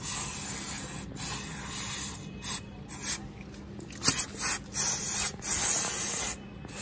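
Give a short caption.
Aerosol chain cleaner hissing from its spray can onto a motorcycle drive chain in repeated short bursts.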